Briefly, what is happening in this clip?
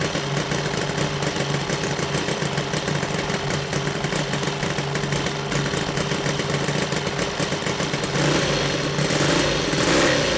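Miniature V-twin model engine idling steadily.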